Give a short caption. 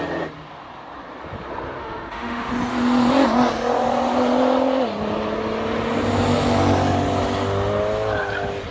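Track-day cars passing at speed one after another, their engines climbing in pitch under full throttle and dropping back at each upshift.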